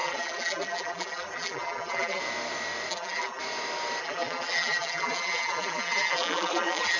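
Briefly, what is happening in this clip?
Early-1940s Royal Model 131 upright vacuum cleaner switched on.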